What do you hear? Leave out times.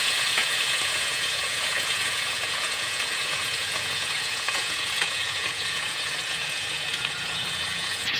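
Cubed potatoes and carrots dropped into hot cooking oil in a stainless steel pot, setting off a loud burst of sizzling that settles into steady frying.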